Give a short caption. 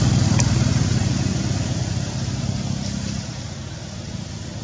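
A motor vehicle passing by.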